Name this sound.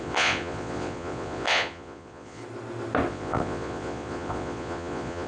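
plywood panels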